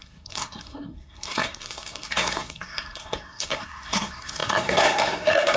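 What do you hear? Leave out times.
Plastic stacking-toy rings being handled and knocked together.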